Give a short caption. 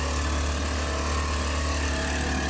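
Tractor engine running steadily at a constant speed, a low drone heard close up from the potato planter it pulls.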